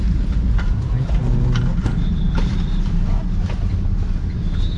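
Steady low rumble of street traffic, mixed with wind buffeting the microphone. A few faint clicks, and a short high tone about two seconds in and again near the end.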